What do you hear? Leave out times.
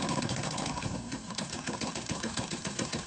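VW four-cylinder engine on a stand.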